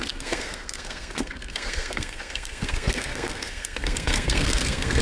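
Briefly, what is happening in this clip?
Knolly Fugitive full-suspension mountain bike riding down a dirt and root singletrack: tyres rolling over the ground and the bike rattling and knocking over bumps, with wind rumbling on the camera's microphone.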